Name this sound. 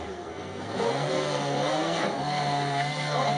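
chainsaw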